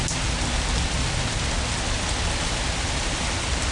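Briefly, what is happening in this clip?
Steady light rain falling, over a low rumble.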